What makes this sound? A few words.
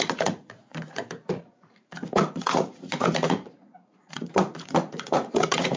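stacking cups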